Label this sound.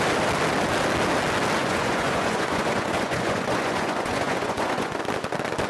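firecrackers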